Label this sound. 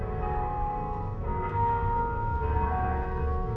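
clock bells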